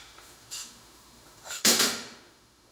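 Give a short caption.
Metal spoon knocking and scraping against an aluminium saucepan and a glass bowl: a handful of sharp clinks.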